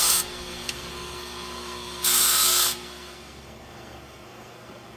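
Bench grinder motor humming as a steel knife blade is pressed against the spinning wheel in two brief grinding passes, one right at the start and one about two seconds in, each a harsh hiss. The hum fades in the second half.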